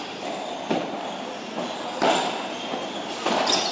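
Padel ball being bounced and struck with a racket on the court: a few sharp separate knocks about a second apart, the last two close together near the end, over a steady background hum.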